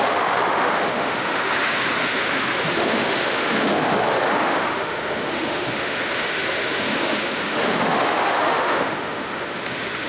Altea - Province d'Alicante - Espagne
Plage de Cap Negret
Ambiance 2 - vagues sur les galets
ZOOM F3 + AKG 451B
Comunitat Valenciana, España